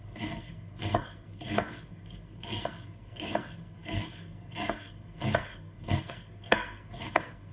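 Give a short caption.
Kitchen knife chopping an onion on a wooden chopping board. A few scattered taps come first.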